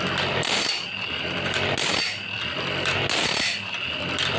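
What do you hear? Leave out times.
Homemade automatic band-saw blade sharpener running through its cycle.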